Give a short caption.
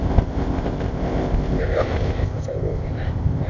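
Car driving on a wet road, heard through an outside-mounted camera: a steady rush of wind on the microphone over tyre and road noise.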